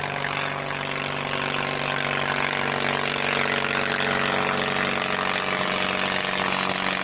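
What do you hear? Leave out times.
UltraVair 35 hp twin-cylinder four-stroke engine, built from two cylinders of a Corvair flat-six, driving the propeller of an ultralight in flight. A steady engine-and-propeller drone that grows louder as the plane comes closer.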